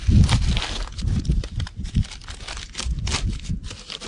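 Crinkling and rustling of a fabric stuff sack with small irregular clicks and knocks as a camping cook pot is handled inside it and worked out.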